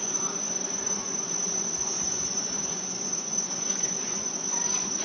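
Many wild honeybees buzzing in a low, steady hum around a disturbed nest, with a constant high trill of crickets or similar insects over it.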